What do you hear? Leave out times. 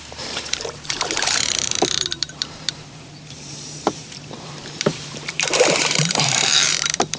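A hooked carp being played in on a rod and reel, its line fouled across the other rods: irregular bursts of rustling and water noise with scattered clicks from the tackle, over a faint steady low hum.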